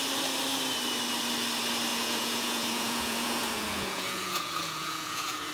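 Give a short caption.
Oster countertop blender switched on and running at speed, churning ice cubes and fruit for a smoothie.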